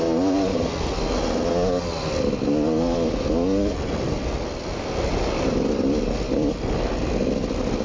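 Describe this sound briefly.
Dirt bike engine under way, its pitch rising and falling over and over as the throttle is opened and closed.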